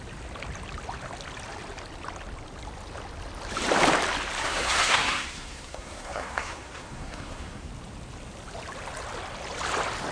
后沃海濱公園, Beigan Township - Tide
Sound of the waves, Small beach, Tide
Zoom H6 +Rode NT4
福建省, Mainland - Taiwan Border